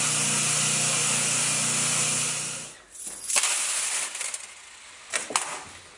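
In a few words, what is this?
metal rings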